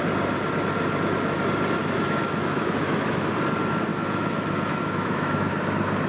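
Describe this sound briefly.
Peterbilt semi truck's diesel engine running.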